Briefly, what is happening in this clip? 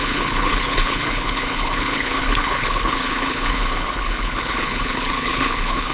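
Dirt bike engine running at low, steady revs on a slow, rocky trail ride, its note shifting a little up and down with the throttle, heard from a helmet-mounted camera.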